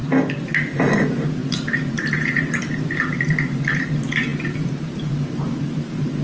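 Lemon juice trickling and dripping from the spout of a ceramic citrus reamer into a small glass: a couple of clicks about half a second in, then a run of small drips that stops about four and a half seconds in, over a faint low hum.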